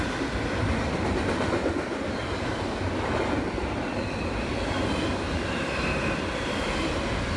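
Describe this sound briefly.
Freight train cars rolling past close by: a heavy rumble and wheels clattering over the rail joints, with thin high wheel squeals.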